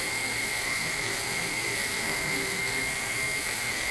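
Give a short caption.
Motor and propeller of a radio-controlled flying wing running at a steady throttle in flight, heard through a camera mounted on the wing. A steady high whine sits over a constant rush of wind noise.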